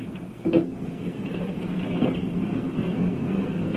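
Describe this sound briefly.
Chicago, Aurora and Elgin electric interurban cars running on the rails with a steady rumble and hum.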